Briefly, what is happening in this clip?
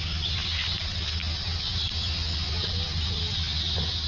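Insects chirping in a steady high chatter over a low rumble, with a few short sharp clicks scattered through it.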